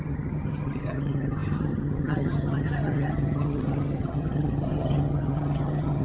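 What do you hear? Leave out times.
A small motorbike engine idling steadily, with people talking faintly in the background.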